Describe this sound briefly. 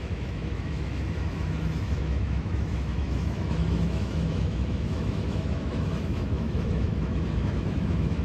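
Union Pacific freight train's cars rolling past: a steady rumble of steel wheels on the rails, with a few faint clicks.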